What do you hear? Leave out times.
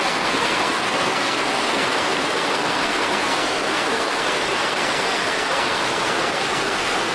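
River water rushing steadily, an even hiss of flowing water.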